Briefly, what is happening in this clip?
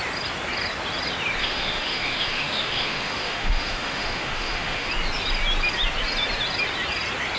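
Natural outdoor ambience of small birds chirping and singing, over a high chirp repeated at an even pace.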